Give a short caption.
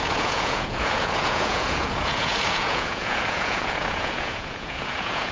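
Wind rushing over the microphone of a skier's camera, with skis hissing and scraping over firm packed-powder corduroy.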